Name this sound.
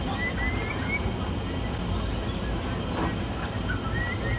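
bird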